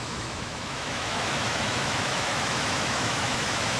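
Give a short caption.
Small mountain stream flowing.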